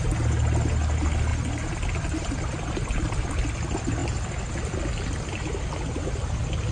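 Water trickling and running into a backyard koi pond, a steady splashing sound.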